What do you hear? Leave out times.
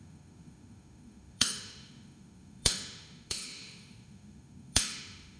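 Five irregularly spaced blacksmith's hammer blows on steel at the anvil during hand forging. Each is a sharp strike with a short ring that dies away.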